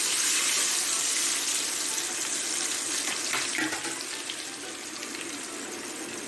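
Raw elephant-foot yam and taro strips tipped into hot oil in a deep kadai, setting off a loud hiss of frying that slowly settles into steady bubbling and crackle as the chips begin to fry for upperi. A couple of light clicks come about three and a half seconds in.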